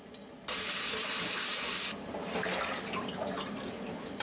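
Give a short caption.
A run of kitchen sounds. First, knocks of a knife and hands on a plastic cutting board and a short loud rush of noise.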